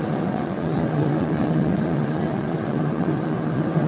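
Steady running noise of an E2 series Shinkansen heard inside the passenger car, an even low rumble.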